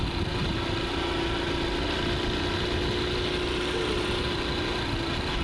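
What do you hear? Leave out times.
Honda Super Cub C50's small four-stroke single-cylinder engine running steadily as the bike cruises, with wind rumble on the microphone.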